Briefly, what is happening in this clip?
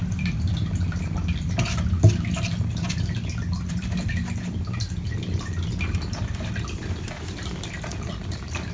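Soft, wet clicking and smacking of nursing kittens suckling, with a few sharper ticks, over a low steady rumble.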